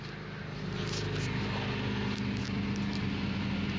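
A steady low mechanical hum, like a motor or engine running, with a few faint clicks.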